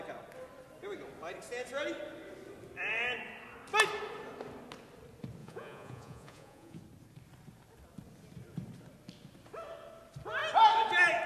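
Raised voices shouting and calling out during a martial-arts sparring bout in a large gym hall, in bursts, loudest near the end, with one sharp smack about three and a half seconds in.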